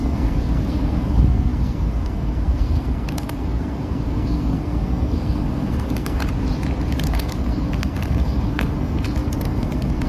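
Steady low rumble of traffic, with the plastic wrapper of an ice cream sandwich crinkling in the hands in scattered sharp clicks, most of them in the second half.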